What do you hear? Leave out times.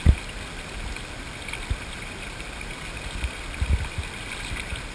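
A shallow stream running over gravel, with wind buffeting the microphone and scattered low thumps.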